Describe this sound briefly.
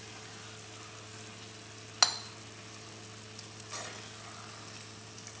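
A metal spoon scoops saag paneer from a pan and serves it onto a ceramic plate.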